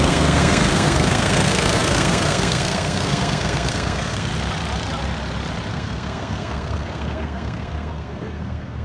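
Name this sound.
go-kart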